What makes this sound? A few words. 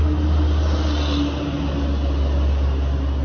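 road traffic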